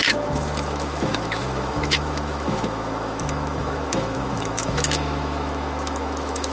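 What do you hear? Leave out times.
Scattered light clicks and taps of metal fan parts being handled as the switch-housing cover of a 1980s Fasco ceiling fan light kit is fitted back on.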